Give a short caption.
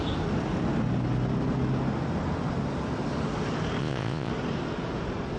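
Audi RS6's twin-turbo V8 engine running as the car drives through city traffic.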